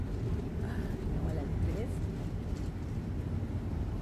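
Steady low engine and road rumble inside a moving tour bus.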